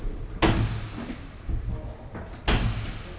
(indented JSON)
{
  "title": "New Taipei City Hall, Taiwan - Wood Construction",
  "date": "2015-09-19 19:13:00",
  "description": "Exhibition site construction",
  "latitude": "25.01",
  "longitude": "121.47",
  "altitude": "22",
  "timezone": "Asia/Taipei"
}